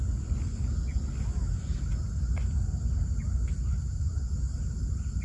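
Outdoor ambience: a steady high-pitched insect chorus with a few short bird chirps, over a low background rumble.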